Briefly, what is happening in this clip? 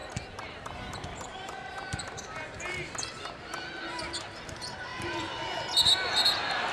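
A basketball being dribbled on a hardwood court, with sneaker squeaks, players calling out and the murmur of an arena crowd.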